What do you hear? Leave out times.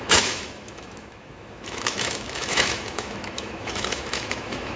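A clear plastic bag crinkling and hard plastic model-kit runners clicking and knocking against each other as they are handled and pulled out of the bag, with several sharp clicks.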